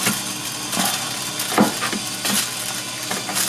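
Chef's knife chopping kimchi on a plastic cutting board: a handful of irregular knocks of the blade against the board, the sharpest about one and a half seconds in.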